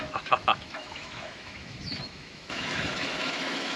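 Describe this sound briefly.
A few metal knocks as a perforated strainer basket settles into a large metal stockpot.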